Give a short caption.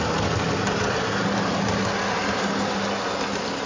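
Model train running round the layout's track: a steady motor hum with faint, irregular clicking of wheels on the rails.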